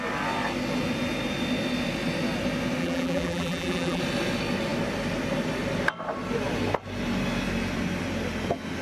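Triumph sawmill line's multi-rip circular saw running steadily as sawn boards feed through it. The sound is a loud, even machine noise that cuts out briefly a few times about six seconds in.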